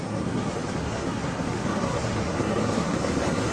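Outboard motor of a coaching launch running steadily, a low even hum with a hiss of wind and water over it.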